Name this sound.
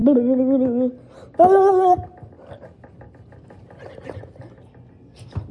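child's voice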